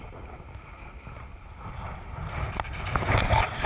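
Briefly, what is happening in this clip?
Snowboards sliding and scraping over packed snow, a rushing noise that swells in three louder stretches, with a few sharp knocks.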